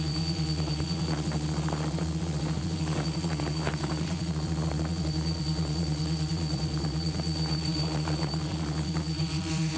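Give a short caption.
HMF U580 quadcopter's Gartt 3508 brushless motors and propellers running steadily in flight, as heard by the camera mounted on the quad: a loud, even hum with a thin high whine above it.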